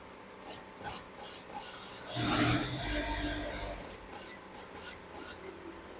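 Industrial sewing machine stitching in one short run of about a second and a half, starting about two seconds in. Paper and fabric rustle and slide on the machine table around it.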